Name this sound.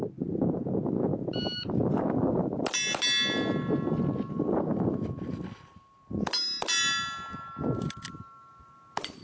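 gunshot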